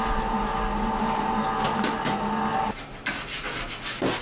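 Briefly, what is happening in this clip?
An electric motor hums steadily.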